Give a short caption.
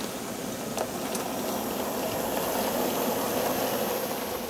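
Minitrix N-scale Köf model shunting locomotive and its silo wagons running past on the track: a steady rolling rush with a few light clicks. It gets louder.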